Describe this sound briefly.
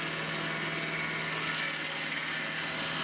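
A portable Mobile Dimension sawmill's engine running steadily while its circular saw blades cut a cedar log into boards.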